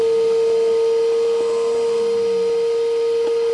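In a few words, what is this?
hot air station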